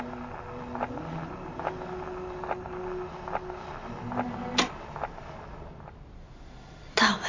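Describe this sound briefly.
A record playing on a vertical turntable: slow held notes that step up in pitch, over a soft regular tick.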